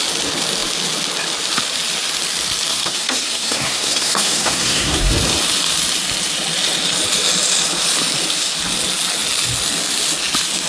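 Floured leatherjacket and flathead fillets sizzling steadily in hot oil in a frying pan, with a few light clicks as metal tongs turn the fish against the pan.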